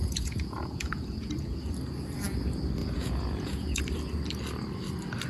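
A person chewing a mouthful of noodles, with a few scattered light clicks, over a steady low rumble.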